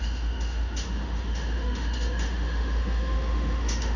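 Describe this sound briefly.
Sharp, scattered clicks of juvenile Eurasian red squirrels cracking and chewing sunflower seeds, about nine in all, over a steady low rumble and a faint whine that slowly rises in pitch.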